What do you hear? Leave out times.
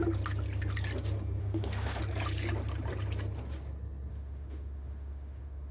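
Tap water running into a plastic basin in a kitchen sink while hands swish and rinse chayote shoots.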